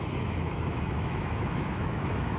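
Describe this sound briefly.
A passing vehicle.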